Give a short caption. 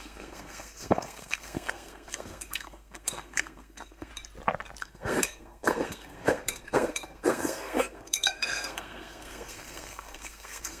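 Chopsticks tapping and scraping against a ceramic bowl in irregular clicks, mixed with close-up eating sounds: chewing and slurping of a saucy dish.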